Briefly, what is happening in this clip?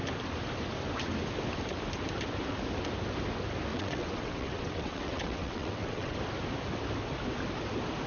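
Steady rushing of a river running high, with a few faint ticks scattered through it.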